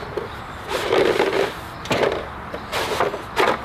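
A post-protector sleeve being pushed along a cedar post, scraping and knocking in about four short strokes.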